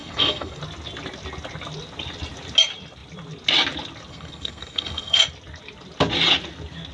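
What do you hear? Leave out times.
A spatula knocking and scraping against a large aluminium wok as a simmering tomato-sauce stew of chicken and potatoes is stirred. The knocks come irregularly throughout, over the bubbling of the sauce.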